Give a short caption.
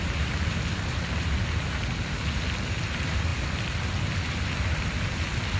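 Water fountain splashing: a steady, even patter of falling water with a low rumble underneath.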